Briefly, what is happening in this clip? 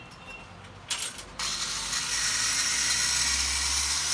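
Gas welding torch hissing steadily.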